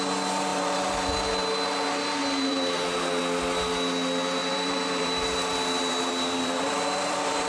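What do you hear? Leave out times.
Dirt Devil Endura Max upright vacuum cleaner running on carpet with its brushroll agitating. The motor's hum dips and rises slightly in pitch as the vacuum is pushed over the carpet, over a thin, steady high whine.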